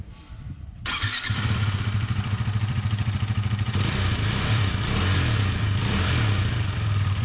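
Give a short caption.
KTM RC 390 BS6's single-cylinder engine running, heard close at its stock exhaust silencer.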